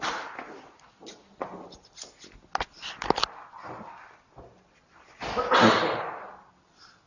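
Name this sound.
scissors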